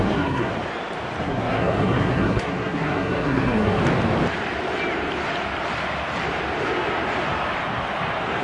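Steady rushing outdoor noise, with a deep rumble that drops away abruptly about halfway through.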